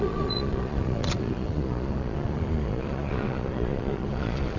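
Steady low rumble of city street traffic. About half a second in there is a short high beep, and a single sharp click follows less than a second later: a Sony A6000 mirrorless camera's focus-confirm beep and its shutter firing.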